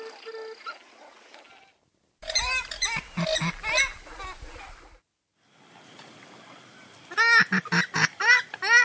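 Purple swamphens calling: runs of repeated, loud, arching calls, one starting about two and a half seconds in and a louder, denser run over the last three seconds.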